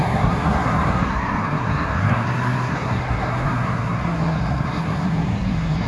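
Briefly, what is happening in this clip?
Road traffic on a multi-lane boulevard: cars driving past with a steady engine hum.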